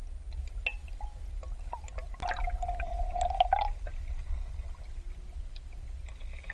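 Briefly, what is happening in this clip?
Shallow river riffle rushing over stones, heard above the water.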